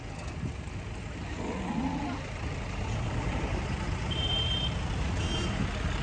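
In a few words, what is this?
truck engine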